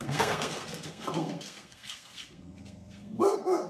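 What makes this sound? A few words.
dog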